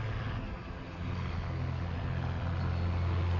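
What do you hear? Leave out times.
Mercedes-Benz Unimog truck with a new twin-stack exhaust driving past, its diesel engine note growing louder as it approaches.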